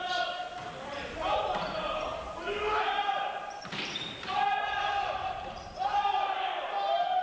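Indoor volleyball rally on a hardwood gym floor: a few sharp smacks of the ball being served and hit, among a string of drawn-out high squeaks and calls from players moving on the court, echoing in the hall.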